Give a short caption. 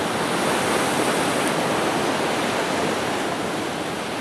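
Ocean surf breaking and washing over rocks: a steady rush of white water.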